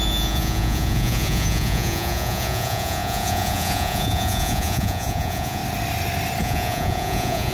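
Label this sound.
excavator engine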